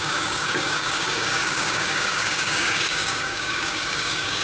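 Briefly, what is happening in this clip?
Pork neck steaks sizzling steadily in a hot frying pan, with a few light clicks of tongs against the meat and pan.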